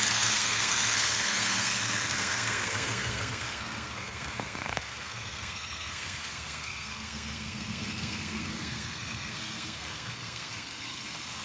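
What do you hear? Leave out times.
TT-scale BTTB model train running on its track.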